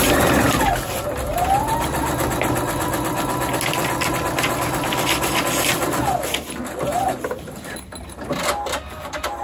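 Electric sewing machine stitching a seam through a pieced quilt block: the motor whine speeds up, runs at a steady speed for about four seconds, slows, gives one short burst and stops. Light fabric handling follows near the end.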